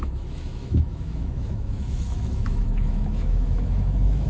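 Low, steady cabin rumble of a 2022 Volkswagen Tiguan with its 2.0-litre engine, driving slowly and growing slightly louder, with one dull thump about a second in.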